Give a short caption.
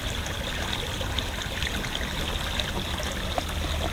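Water gushing from a pipe outlet and splashing into a pond in a steady stream.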